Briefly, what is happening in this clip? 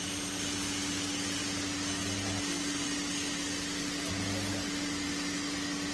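TIG welding arc burning from a water-cooled WP-18 torch on steel, a steady hiss over a constant electrical hum from the welding set.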